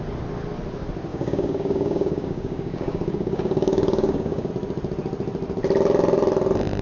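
Engine of a nearby motor vehicle running in street traffic, a steady low drone that swells a few times and is loudest a little over five and a half seconds in. A fast, even ticking comes in near the end.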